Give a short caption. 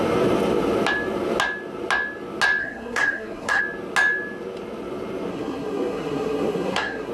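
Hand hammer forging a glowing block of wrought iron on an anvil.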